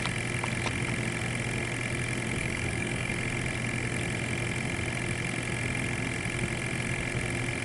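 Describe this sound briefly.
Small sampling pump inside a Riken FI-21 gas analyzer running steadily, with a low hum and a faint high whine over it, drawing gas from the anesthesia vaporizer's output for measurement.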